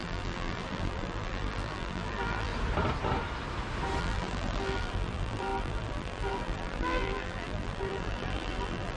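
City traffic with a vehicle horn tooting in a run of short, evenly spaced beeps, about two a second, starting about two and a half seconds in and going on to near the end, over a steady low rumble of traffic.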